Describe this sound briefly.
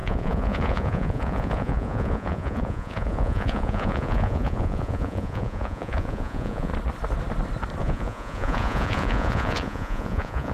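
Wind buffeting the microphone: a loud, continuous rumble whose loudness keeps rising and falling.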